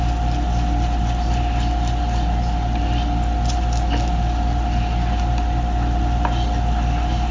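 A plastic spoon stirring melted soap base in a plastic bowl, making a few faint clicks and scrapes, over a steady low hum and a thin steady tone.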